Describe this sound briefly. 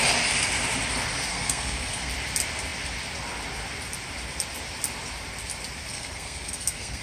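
Heavy thunderstorm rain falling steadily on lawn and street.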